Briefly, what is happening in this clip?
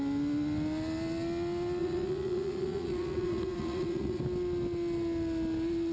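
BMW S1000RR's inline-four engine at racing speed, heard from on board: its pitch rises and falls as the rider works the throttle.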